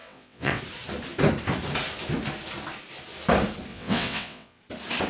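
Cardboard boxes scraping, rubbing and knocking as a large inner carton is worked out of its outer shipping box, with an irregular run of rustles and one sharp knock about three seconds in.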